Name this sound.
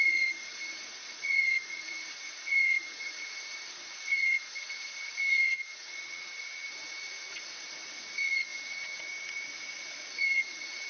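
router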